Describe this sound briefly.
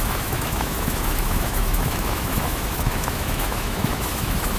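Heavy rain falling on pavement and puddles: a steady, even hiss of downpour.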